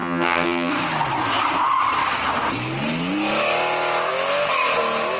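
Rally car at speed on a special stage, its engine revving hard with tyres squealing and skidding. The engine pitch falls, then climbs steeply about two and a half seconds in as it accelerates.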